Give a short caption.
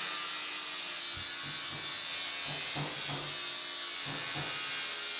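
Electric angle grinder grinding down weld seams on a narrowboat's steel cabin side and handrail: a steady, harsh grinding with the motor's whine wavering in pitch as the disc bears on the steel. The welds are being dressed flush so that no filler is needed.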